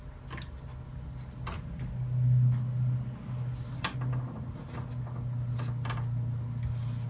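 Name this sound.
plastic bezel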